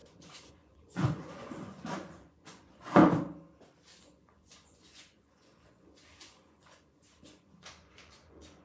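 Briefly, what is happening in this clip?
A few sharp knocks and bumps.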